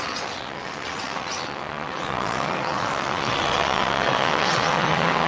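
A large flock of birds calling overhead: many short high chirps over a dense, steady din, with a low hum of road traffic underneath.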